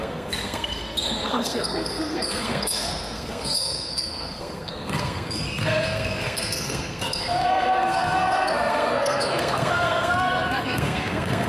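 Basketball game on a hardwood court in a large gym: the ball bouncing, sneakers squeaking on the floor, and players calling out, echoing in the hall. The shouting grows louder in the second half.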